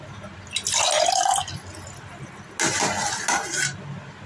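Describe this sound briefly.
Steel ladle clinking against an enamel pot and pouring a thick milky sago drink into a glass, in repeated scoops.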